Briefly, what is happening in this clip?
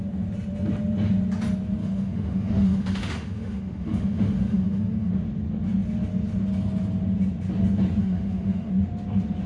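Toyama Chiho Railway 10030-series electric train running, heard from inside the cab: a steady low rumble of wheels and motors, a faint slowly rising whine, and scattered clicks over the rail joints.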